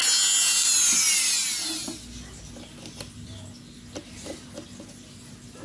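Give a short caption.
High-speed rotary tool whining as it cuts a slot in PVC pipe.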